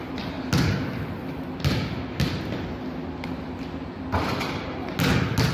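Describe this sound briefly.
Basketballs bouncing on a hardwood gym floor as two players dribble and shoot.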